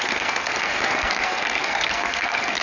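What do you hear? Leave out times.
Large arena audience applauding steadily, a dense wash of clapping throughout, with a few short voices or calls rising faintly above it.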